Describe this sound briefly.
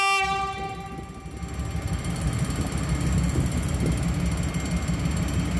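Diesel-electric CRRC Qishuyan CDD5A1 locomotive hauling a train of empty coal wagons.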